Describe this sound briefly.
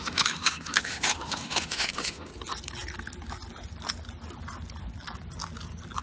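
Marmots chewing and crunching a piece of dry food, heard as a dense run of small crackling clicks over a low steady rumble.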